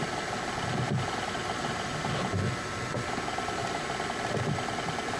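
Steady camcorder tape hiss with a faint constant whine, broken by several irregular soft low thumps and crunches as American black bears feed and move among logs close by.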